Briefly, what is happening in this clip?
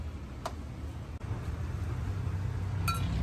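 Metal ladle and spatula clinking against steel woks.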